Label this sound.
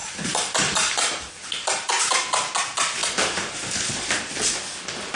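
puppy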